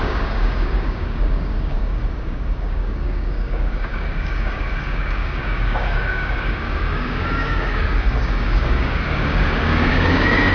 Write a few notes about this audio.
stereofeldaufnahmen im mai 08 - mittags, project: klang raum garten/ sound in public spaces - in & outdoor nearfield recordings